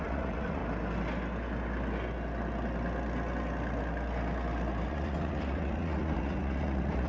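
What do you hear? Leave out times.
Diesel engine of a small narrow-gauge locomotive running steadily as it pulls a short train of wagons.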